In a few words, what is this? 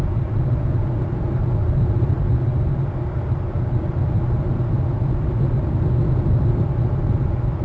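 rumble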